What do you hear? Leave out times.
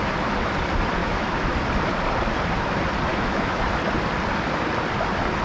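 Small rocky stream running over a little cascade of stones, a steady rushing hiss.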